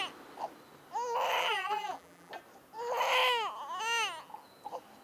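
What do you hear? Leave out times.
An infant crying in about six short, separate cries, each with a wavering pitch.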